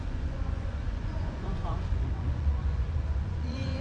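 Steady low rumble of outdoor background noise, with a few short spoken sounds about two seconds in and near the end.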